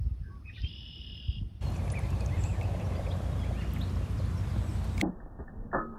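Outdoor lakeside sound on a phone microphone. About half a second in there is a short bird call, then a steady rushing noise that ends abruptly, then a few sharp knocks and a low thump.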